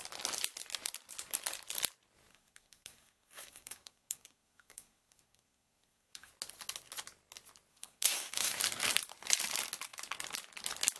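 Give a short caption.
Clear plastic film food packaging crinkling as hands handle it and pull it open, in irregular bouts with short pauses.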